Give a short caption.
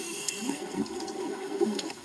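Scuba breathing heard underwater through a regulator.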